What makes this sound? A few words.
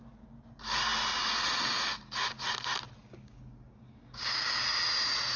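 cordless drill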